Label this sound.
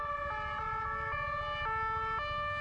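siren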